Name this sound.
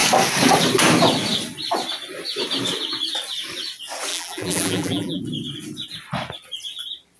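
chicks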